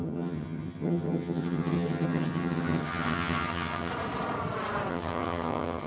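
Turbine engine of a small jet flying past, a rushing whine whose pitch bands sweep up and down as it passes, strongest about two and a half to three and a half seconds in.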